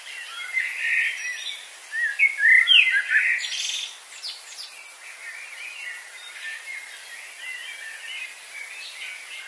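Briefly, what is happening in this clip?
Songbirds chirping and calling in scattered clusters, over a steady high hiss.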